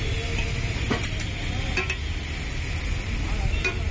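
Red masala sauce sizzling on a large flat iron tawa, a steady hiss with a few sharp clicks, over a low steady rumble of street noise.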